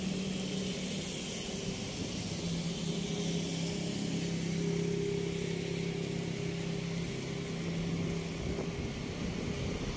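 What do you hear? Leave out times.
Heavy rain hissing steadily, with a heavy tanker truck's engine running close by through the first part.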